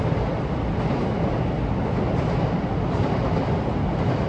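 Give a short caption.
Steady low rumble of passing traffic, holding at an even level throughout.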